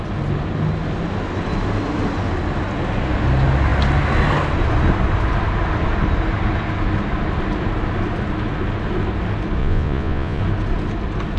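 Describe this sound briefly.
Riding noise from a camera on a moving bicycle: steady low rumble of wind and tyres on the road.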